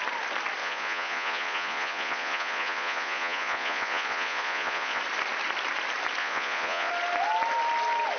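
Large theatre audience applauding steadily during a curtain call. A few pitched calls rise above the clapping near the end.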